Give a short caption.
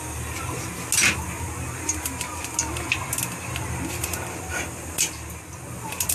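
Whole cumin seeds crackling in hot refined oil in a stainless steel pot.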